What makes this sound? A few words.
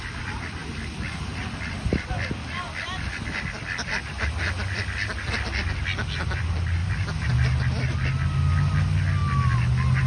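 duck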